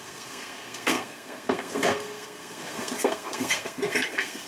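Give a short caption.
Sheet-metal top cover of an audio tuner being handled on the bench: a series of short knocks and light metallic clatter.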